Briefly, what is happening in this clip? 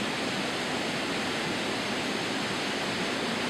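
A waterfall rushing over rock ledges into a rocky stream, a steady loud rush of water.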